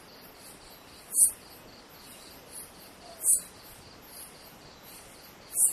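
Night insects outdoors: a loud, very high, shrill call repeating about every two seconds, three times, over a faint steady chirping of crickets.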